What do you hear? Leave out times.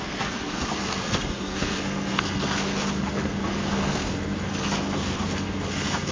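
Steady low hum of a boat motor running at an even speed, under wind buffeting the microphone and the splash of choppy water.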